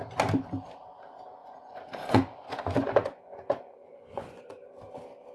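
The newly fitted cooling fan of a thermoelectric (Peltier) mini cooler running with a steady hum, which is quite loud. Over it, hands handling the plastic casing make a scatter of irregular clicks and knocks.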